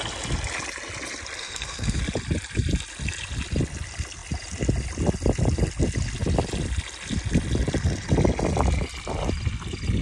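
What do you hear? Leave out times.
Water pouring from a plastic pipe in a thin, steady stream and splashing below.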